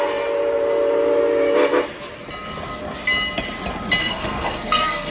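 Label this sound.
steam locomotive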